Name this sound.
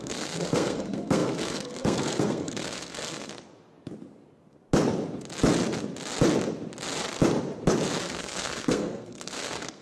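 firework cake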